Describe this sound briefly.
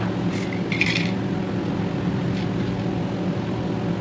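Spray-booth extraction fan running with a steady hum.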